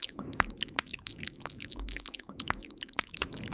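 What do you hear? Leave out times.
Layered ASMR mouth sounds close to a fluffy-covered microphone: a dense, quick run of wet clicks and smacks from lips and tongue over a softer breathy layer.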